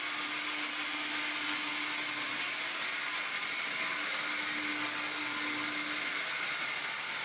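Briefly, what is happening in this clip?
Stone CNC router's spindle running at high speed: a steady whine over a hiss, with a mid-pitched tone that fades in and out.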